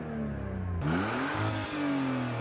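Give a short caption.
Car engine being revved in park.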